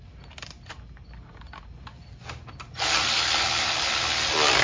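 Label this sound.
power drill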